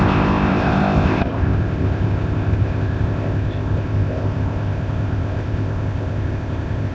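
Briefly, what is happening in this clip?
A motor vehicle's engine running steadily, with a low hum over broad noise and faint voices.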